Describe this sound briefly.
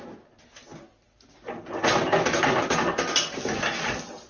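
A few separate clanks.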